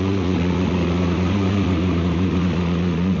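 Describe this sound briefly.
Loud, steady drone of a propeller aircraft's engines heard inside the cabin.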